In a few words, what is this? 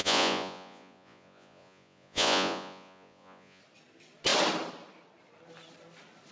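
handgun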